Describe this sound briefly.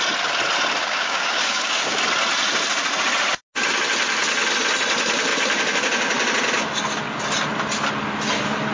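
Railroad tie-gang track machines working: diesel engines and hydraulics running.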